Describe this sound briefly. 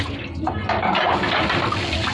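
Tap water running and splashing as a metal pot and a bowl are rinsed by hand, with scattered knocks and clinks of the dishes.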